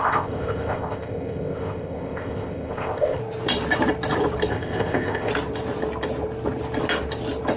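Cut potatoes being tossed by hand in a pot, knocking and clicking against its sides in a run of light knocks that starts about three and a half seconds in. A steady hum runs underneath.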